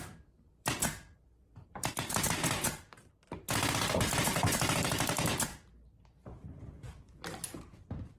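Senco 23XSP pneumatic 23-gauge micro pin nailer driving pins into glued plywood boards: runs of rapid sharp clicks, the longest lasting about two seconds from about three seconds in, with a few fainter clicks near the end.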